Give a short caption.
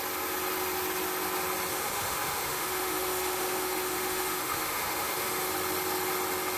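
Linisher (bench belt sander) running steadily and noisily while an air-rifle piston seal is held against the moving abrasive belt, sanding a little off its edge so that it fits the cylinder.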